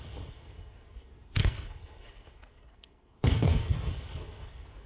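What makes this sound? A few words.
fireworks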